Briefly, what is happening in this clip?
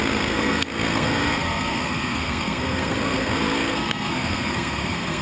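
Honda XR 250 Tornado's single-cylinder four-stroke engine pulling under load through the gears, heard from the rider's helmet: the pitch climbs, drops back at each shift and climbs again several times, over steady wind rush. A couple of sharp knocks come from bumps in the dirt track.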